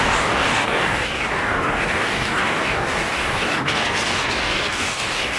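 Strong mountain wind rushing, a steady noise without a break.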